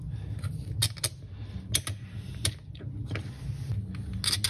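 Hands handling small M3 screws and 3D-printed plastic extruder parts: a low rustling rumble with a few sharp little clicks of screw and plastic against each other.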